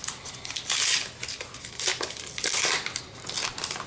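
Foil wrapper of a 1989 Upper Deck baseball card pack being torn open by hand, crinkling in several short bursts.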